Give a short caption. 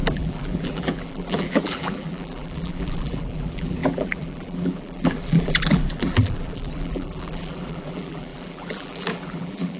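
Water lapping and knocking against a kayak hull, with wind on the microphone and scattered knocks of gear.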